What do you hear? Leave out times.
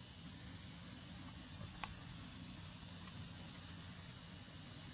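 Steady, loud chorus of insects: a continuous high shrill drone that shifts slightly in pitch a few times.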